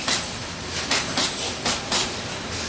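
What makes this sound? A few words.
train wheels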